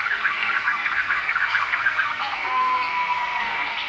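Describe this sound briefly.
A chorus of birds: many quick chirps and whistles overlapping.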